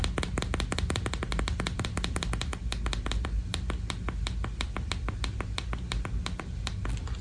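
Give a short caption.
The iPhone 15 Pro's action button clicking, pressed rapidly again and again through the Torras slim case's metal button cover.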